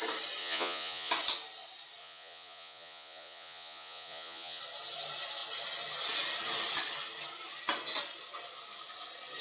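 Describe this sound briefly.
Sliced onions, tomatoes and green chillies sizzling as they fry in an aluminium pressure cooker, stirred with a metal spoon that scrapes and knocks against the pot.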